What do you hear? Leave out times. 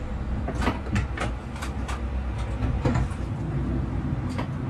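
Low rumble of a vehicle ride with scattered clicks and rattles.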